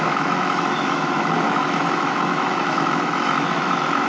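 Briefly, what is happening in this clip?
Steady machine drone with a constant hum, unchanging throughout.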